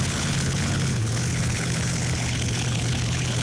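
Racing powerboat's engine running at speed, a loud steady drone that shifts slightly in pitch about half a second in.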